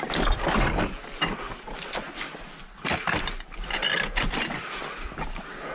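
Scrambling over loose talus: rocks clinking, scraping and shifting under boots and hands in irregular clatters, busiest about half a second in and again about three seconds in.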